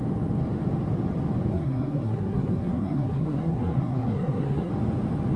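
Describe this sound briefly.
Jet airliner cabin noise in cruise flight: a steady, deep rush of engine and airflow noise that does not change, with a faint steady tone above it.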